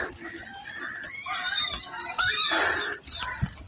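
A bump at the start, then a few short animal calls, high and sliding, around the middle.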